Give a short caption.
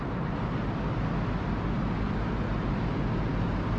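Steady, loud din of the machinery in a cement plant's bag-loading area, where a conveyor belt feeds cement bags onto a truck, with a continuous low rumble underneath.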